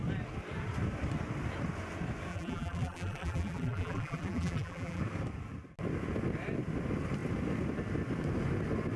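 Motorboat running across open water, with strong wind buffeting the microphone. The sound breaks off for an instant about five and a half seconds in, then carries on.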